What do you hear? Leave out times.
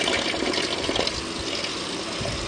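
Water pouring from a pipe into a clay pot of anchovies, splashing as a hand swishes the fish around to rinse them.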